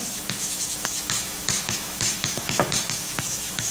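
Chalk writing on a chalkboard: a faint, irregular series of short taps as the chalk strikes and strokes the board.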